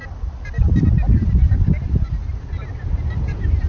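Gusty low rumble of wind buffeting the microphone, loudest about a second in, with faint short bird calls scattered through it.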